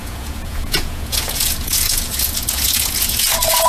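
Foil trading-card pack being torn open and crinkled by hand. About three and a half seconds in, a telephone starts ringing with a rapid pulsing two-tone ring.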